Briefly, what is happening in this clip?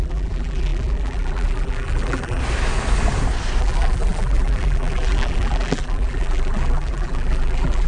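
Off-road 4x4 driving along a rutted dirt track: a steady low engine rumble with road noise. Rushing noise swells up several times, and a few sharp knocks come late on.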